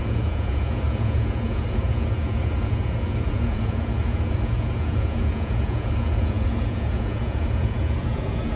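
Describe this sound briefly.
Beckett oil burner on a Slant/Fin oil boiler running, a steady low rumble with no change in pitch or level.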